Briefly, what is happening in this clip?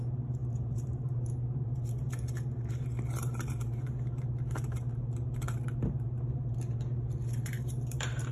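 Metal measuring spoons clinking against spice jars and a ceramic bowl, with scattered sharp clinks and stretches of rattling as the spices are scooped and tipped out. A steady low hum runs underneath.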